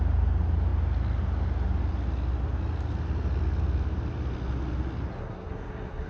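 Low rumble of passing road traffic, steady at first and then fading away over the last couple of seconds.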